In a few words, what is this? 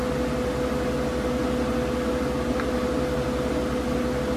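machine hum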